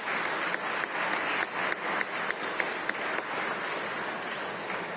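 Congregation applauding: dense clapping from many hands, tapering off towards the end.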